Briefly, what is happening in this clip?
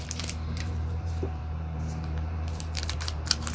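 Trading card pack wrappers being torn open and crinkled by hand, a run of irregular crackles and rustles.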